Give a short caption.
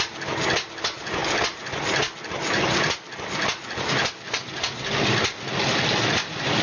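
Dennis motor mower's single-cylinder side-valve air-cooled petrol engine running with a slow, even firing beat.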